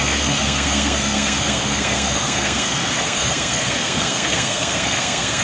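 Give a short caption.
Waterfall pouring into a pool.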